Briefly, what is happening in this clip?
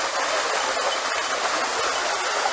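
Steady wash of splashing water as many dogs and people wade through a shallow pool.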